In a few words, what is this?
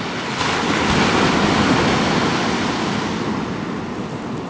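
ocean surf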